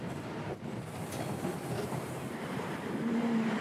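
Toronto TTC subway train running, heard from inside the car: a steady rumble of wheels on track and the car's running noise. A short steady tone sounds about three seconds in.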